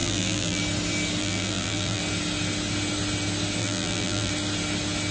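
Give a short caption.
Roku-Roku Sanyo HC-658 high-speed vertical machining center running idle: a steady hum and whine with a high hiss and no change in pitch.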